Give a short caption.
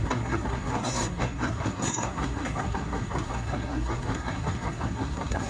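Tracked excavator's diesel engine running steadily as it travels, its steel tracks clanking with sharp squeaks now and then, while a felled tree trunk held in its grapple drags and scrapes through the dirt.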